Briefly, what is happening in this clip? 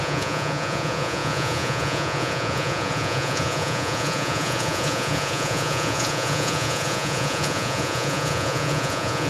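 Vegetables sizzling in a wok as they are stir-fried, over the steady hum of a kitchen fan.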